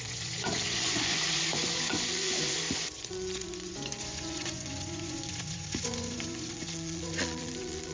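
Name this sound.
frying food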